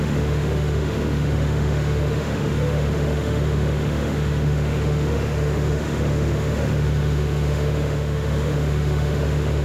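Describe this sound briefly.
A cruise boat's engine runs at a steady, unchanging low hum, under a constant rush of wind and water noise.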